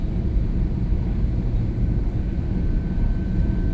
Taoyuan, Taiwan - Taiwan High Speed Rail
桃園縣, 中華民國, February 2013